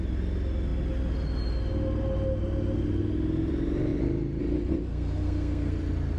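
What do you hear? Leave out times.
KTM 1290 Super Adventure R's V-twin engine running under way, its pitch rising and falling with the throttle, heard from the rider's camera with wind noise.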